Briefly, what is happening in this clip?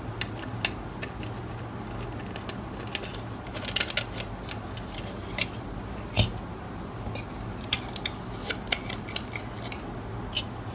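Hard plastic parts of a 1:24 die-cast model kit clicking, tapping and rubbing as they are handled and pressed together: the interior tub being fitted onto the chassis.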